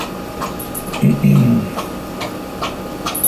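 A man clears his throat twice, about a second in, over faint, steady ticking at about two ticks a second.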